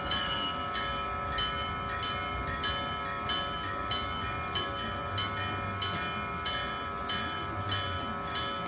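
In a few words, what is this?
level crossing bell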